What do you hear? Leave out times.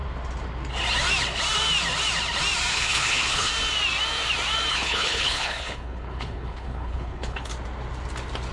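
Milwaukee battery-powered chainsaw cutting wood in several bursts. Its electric motor whine rises and dips in pitch through each cut.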